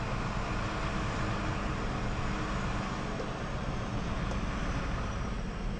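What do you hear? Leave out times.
Truck engine running and the cab rumbling as the lorry rolls slowly, heard from inside the cab: a steady low drone with no change in pitch.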